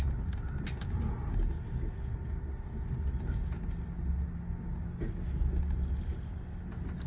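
Passenger train heard from inside the carriage, rolling slowly over the points of the station approach: a steady low rumble with scattered clicks and knocks from the wheels. A faint steady hum joins about two seconds in.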